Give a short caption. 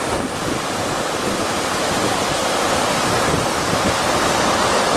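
Steady rushing of sea surf and moving water over a shallow reef, rising and falling gently, with some wind on the microphone.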